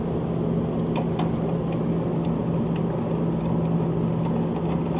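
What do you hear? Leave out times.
A few light metallic clicks and taps from a chrome motorcycle highway footboard being handled against its mounting bracket, over a steady low hum.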